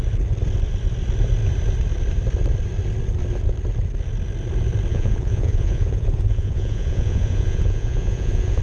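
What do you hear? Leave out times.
RC car driving over asphalt, heard from a camera mounted on its body: a loud steady rumble of tyres and chassis vibration, with a faint whine from the motor and gears that swells and fades as it speeds up and slows.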